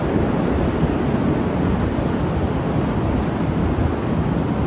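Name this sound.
ocean waves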